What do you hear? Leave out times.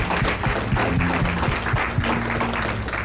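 A congregation applauding.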